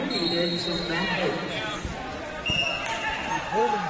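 Overlapping voices of people talking in a gym hall, with a few dull thuds and short, high squeaks mixed in.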